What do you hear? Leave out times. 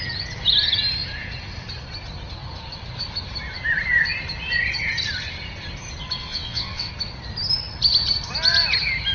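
Several songbirds singing and calling at once in an evening chorus, with short chirps and warbles throughout.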